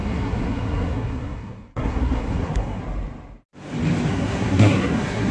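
Steady road and engine noise inside a moving car, broken by abrupt cuts; from a little past halfway, a steady low hum with several held low tones takes over.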